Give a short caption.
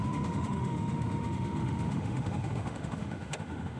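Motorcycle under way.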